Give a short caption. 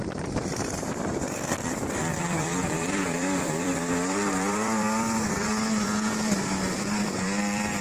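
Radio-controlled Yak 54 aerobatic model plane hanging nose-up on its propeller, its engine and propeller giving a steady drone.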